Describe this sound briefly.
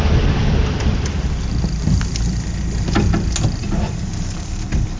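Boat motor running with wind and water noise.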